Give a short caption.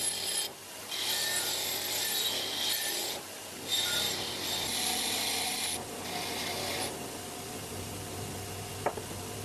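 Bench grinder's wire wheel spinning while small metal parts are held against it in spells, brushing them clean: a harsh scratching hiss that starts and stops as each part touches and leaves the wheel, over the grinder motor's low hum.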